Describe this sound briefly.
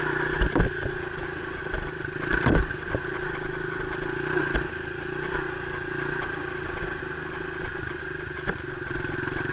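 Dirt bike engine running steadily at low revs.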